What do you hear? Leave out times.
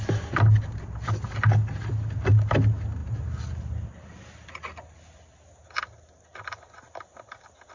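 A car battery being handled and set into its metal-and-plastic tray.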